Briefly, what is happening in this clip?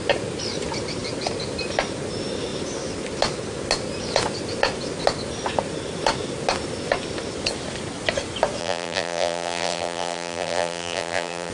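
Wooden spatula tapping and scraping against a steel wok while tamarind sauce is stirred.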